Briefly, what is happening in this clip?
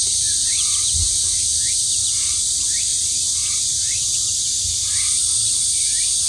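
A steady, high-pitched chorus of cicadas, running without a break, with many short chirps scattered through it.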